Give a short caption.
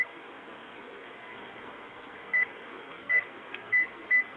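Key beeps from a WILLCOM WX11K mobile phone: about a dozen short, identical high beeps at uneven intervals as its keys are pressed.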